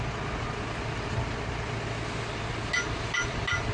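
Three quick, ringing metallic clinks near the end, metal striking metal as the lock is fitted onto a car AC compressor's clutch, over a steady low hum.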